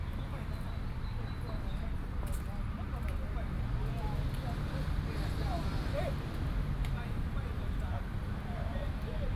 新勢公園, Pingzhen Dist., Taoyuan City - in the Park
in the Park, Old man, Traffic sound